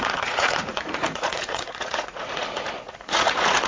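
Plastic bag crinkling as it is handled and opened, with a louder burst of crinkling about three and a half seconds in.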